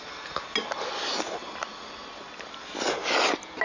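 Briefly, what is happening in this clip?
A man chewing mouthfuls of stir-fried pepper and meat strips (gochu japchae) and soft steamed buns, with many irregular mouth clicks and smacks.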